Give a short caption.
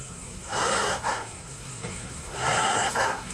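A man breathing heavily.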